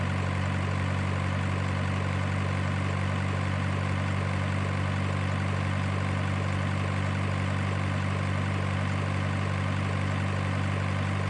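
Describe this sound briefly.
A large vehicle engine idling with a low, steady drone.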